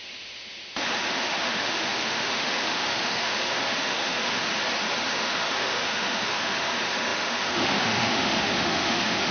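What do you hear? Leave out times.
Small waterfall rushing steadily over rocks.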